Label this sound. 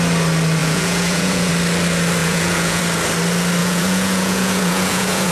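tractor engine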